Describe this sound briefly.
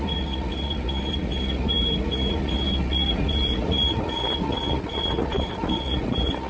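Railway inspection car running at about 125 km/h, heard from inside its cab: a steady rumble of running noise with a constant thin high-pitched whine, and lower humming tones that fade in and out.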